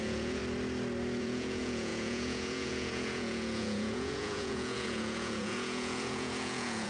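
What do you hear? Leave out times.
Light-limited super stock pulling tractor's engine running hard under load as it pulls the sled down the track. Its pitch wavers, sagging and recovering a couple of times.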